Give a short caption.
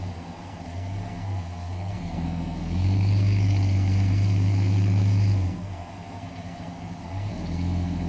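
80-series Toyota Land Cruiser engine running low.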